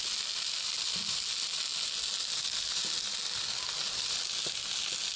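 Burger patties sizzling on the grates of a hot Weber gas grill, a steady hiss with a few faint ticks.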